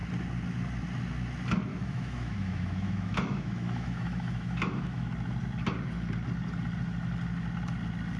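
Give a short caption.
Diesel engine of earthmoving equipment running steadily.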